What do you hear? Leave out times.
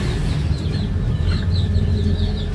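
Small birds chirping over and over in the background, with a few lower calls.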